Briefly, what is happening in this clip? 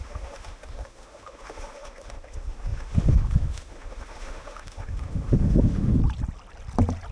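Wind buffeting an action camera's microphone on a kayak on a river, coming in uneven low rumbling gusts over a faint hiss of moving air and water.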